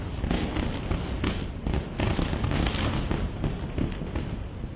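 Secondary explosions crackling and popping in a fire set by an airstrike: a dense run of sharp cracks over a low rumble, cutting off abruptly near the end.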